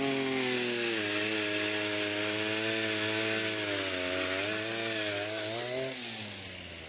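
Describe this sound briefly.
Petrol chainsaw revving up to full throttle as it cuts through a fruit-tree branch, its engine note wavering under load.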